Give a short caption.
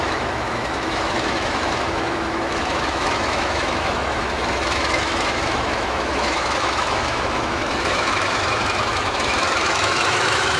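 Two British Rail Class 37 diesel-electric locomotives with English Electric V12 engines, heading a train. The engines run steadily and grow louder as the train gets under way.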